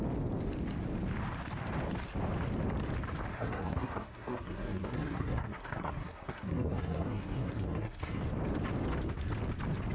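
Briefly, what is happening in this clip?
Heavy wind buffeting on a rider-mounted action camera's microphone, over the rumble and rattle of a mountain bike descending a rough, rocky dirt trail. The noise is loud and unbroken, with brief drops in level.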